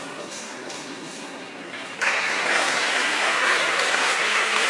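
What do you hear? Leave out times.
Audience applauding steadily.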